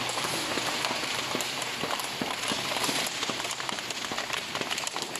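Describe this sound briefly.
Paper-PE laminated centre-seal bag-making machine running: a steady dense mechanical clatter.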